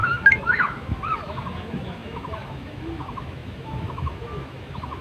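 Chickens clucking and calling faintly, with a few louder calls in the first second, then a run of small repeated chirps.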